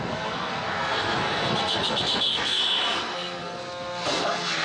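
A motor vehicle passing on the road, swelling to its loudest about halfway through and then fading, over rough outdoor noise on a phone microphone.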